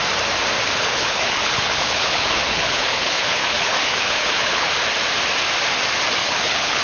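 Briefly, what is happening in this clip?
Small waves washing in over sand in shallow water at the shoreline, giving a steady hiss of surf.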